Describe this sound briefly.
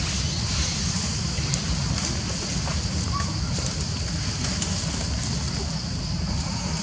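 Outdoor forest ambience: a steady high drone of insects over a low rumble, with a few short chirps and faint scattered clicks.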